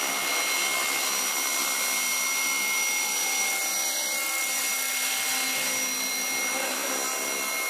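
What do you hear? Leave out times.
Electric 420-size RC helicopter (Devil 420) in forward flight: a steady, high motor and gear whine over the whir of the rotor blades.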